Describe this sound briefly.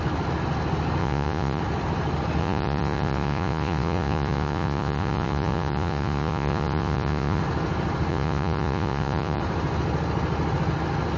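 Steady, unchanging drone of heavy engine machinery from the berthed passenger ship KM Dorolonda, running at idle before departure.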